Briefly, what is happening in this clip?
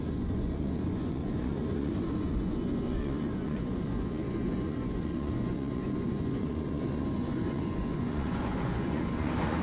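Airliner's jet engines at takeoff thrust heard from inside the cabin, a steady rumble with a steady hum, through the takeoff roll, liftoff and initial climb.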